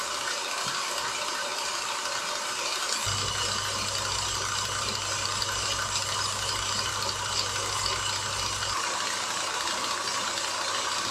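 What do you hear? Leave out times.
Small metal-cutting band saw starting up and cutting through rusty steel box-section tube.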